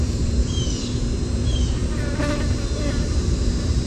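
Steady insect buzzing, with a few short falling chirps over it and a low steady rumble underneath.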